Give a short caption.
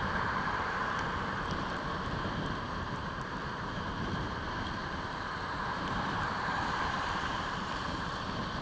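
Motorcycle riding in the rain: a steady rush of wind on the microphone and wet-road spray, with small ticks of raindrops hitting the microphone.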